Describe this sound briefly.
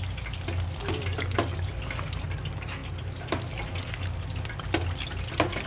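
Restaurant kitchen sounds while shrimp dishes are cooked: a steady low hum with many scattered clinks and knocks of utensils and cookware.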